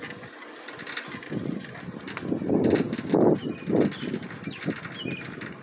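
A bicycle ridden along a paved road: uneven low rushing gusts with scattered light rattles, the loudest gust about halfway through, and a few faint high bird chirps.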